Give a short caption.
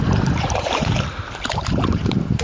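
River water sloshing and splashing in irregular surges, with a few small clicks, while a hooked rainbow trout is being played.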